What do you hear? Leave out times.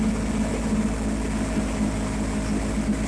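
Side-by-side ATV engine running steadily at road speed, holding one even pitch with a low rumble beneath.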